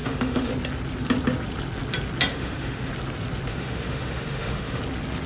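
Rice and chicken stock bubbling in a wide pan over a high flame, the water partly absorbed, while a spatula stirs and turns the rice. A few sharp clicks of the spatula against the pan come between about a half and two and a half seconds in.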